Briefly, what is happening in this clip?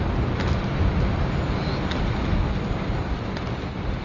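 V/Line VLocity diesel multiple unit running away along the track.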